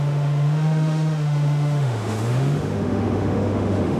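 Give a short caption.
Surf and wind washing over the microphone at an inlet.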